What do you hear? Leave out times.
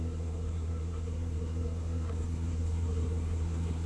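Porsche 911 Carrera 4 Cabriolet's flat-six engine idling steadily, growing gradually louder.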